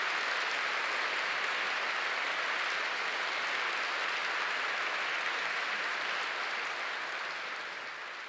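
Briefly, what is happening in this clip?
Audience applauding.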